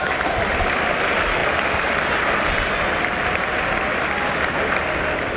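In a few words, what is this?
football crowd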